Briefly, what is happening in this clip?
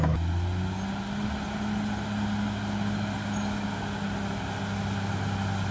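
Caterpillar D6R XL bulldozer's diesel engine running steadily with a thin high whine as the dozer pushes earth and rock with its blade.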